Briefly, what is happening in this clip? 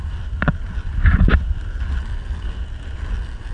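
Inline skate wheels rolling on an asphalt path: a steady low rumble.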